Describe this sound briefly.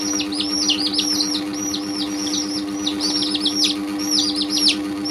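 A group of baby chicks peeping continuously.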